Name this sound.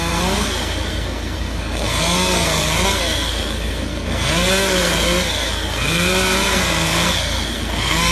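chainsaw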